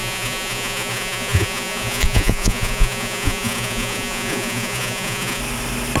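Steady electrical hum and fan-like hiss, broken by three sharp knocks in quick succession a little over two seconds in and one more click near the end: handling noise.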